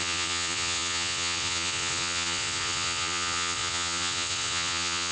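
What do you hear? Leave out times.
Soosan STD14E top-hammer drill rig drilling rock: its TD45 hydraulic drifter hammers and rotates the drill steel continuously over the rig's steady engine.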